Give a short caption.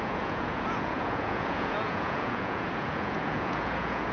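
Steady outdoor hubbub: indistinct voices mixed with a continuous traffic-like noise, with no distinct events standing out.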